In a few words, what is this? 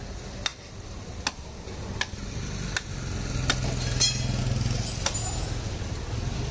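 butcher knife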